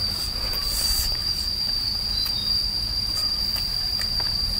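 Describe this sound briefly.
A steady, high-pitched insect trill held without a break, with scattered faint clicks over it.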